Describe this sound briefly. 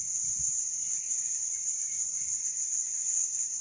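A loud, steady high-pitched hiss that never changes.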